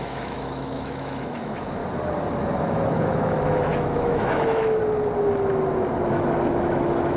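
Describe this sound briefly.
1996 NovaBUS RTS city bus's Detroit Diesel Series 50 four-cylinder diesel, with Allison World VR-731 transmission, running steadily.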